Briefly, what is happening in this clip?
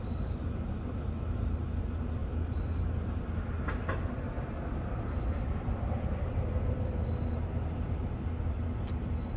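Steady, high-pitched insect trilling, like crickets, over a low hum.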